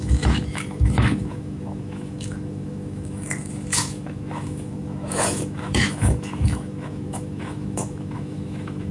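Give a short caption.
Close-up eating sounds: irregular crunches of chewing lettuce salad and chicken, with light clicks of a fork on the plate.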